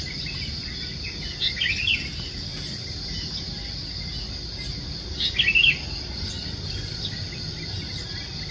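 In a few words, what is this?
bird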